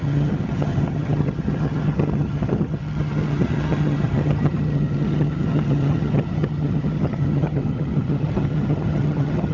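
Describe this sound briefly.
Small motorbike engine running steadily at cruising speed, with road and wind noise.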